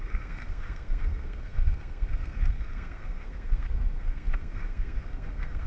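Rubbing and handling noise from a GoPro strapped to a dog shifting about on beach sand: low uneven thumps and rumble from the body's movement and wind on the housing, over a steady scratchy rustle.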